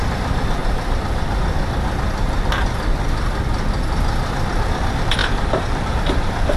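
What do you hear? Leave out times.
A steady rumbling background noise.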